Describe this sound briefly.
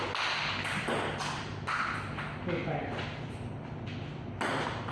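Table tennis ball being hit back and forth, striking paddles and table in a long run of sharp, quick clicks, with voices in the background.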